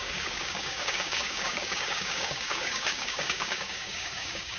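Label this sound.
water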